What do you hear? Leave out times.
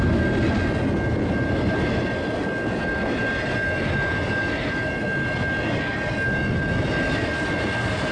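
A train rolling past, its wheels clattering over the rail joints, with a steady high-pitched tone held over the rumble.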